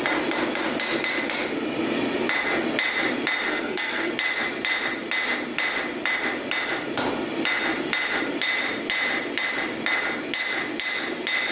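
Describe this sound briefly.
Blacksmith's hammer striking a red-hot axe head on an anvil.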